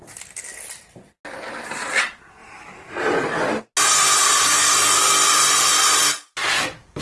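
Power saw running steadily as it cuts a sheet of structural plywood, for about two and a half seconds from near the middle, starting and stopping abruptly. Before it, soft scraping and rubbing of a tape measure and pencil on the board.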